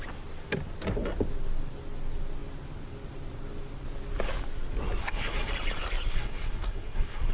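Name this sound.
fishing reel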